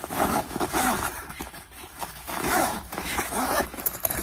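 A backpack's front-pocket zipper being pulled open in a few short rasps, with the fabric rustling as it is handled.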